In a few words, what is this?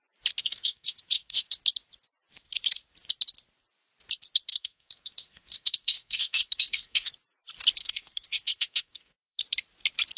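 animal chirping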